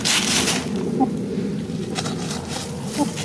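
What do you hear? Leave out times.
Dry leaf litter rustling and crackling in irregular bursts as hens scratch and peck through it.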